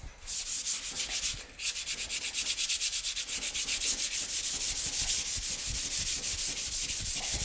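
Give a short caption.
Sandpaper hand-sanding the guide-coated primer on a car body panel, in quick back-and-forth strokes.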